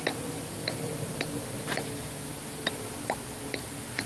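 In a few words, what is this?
clicks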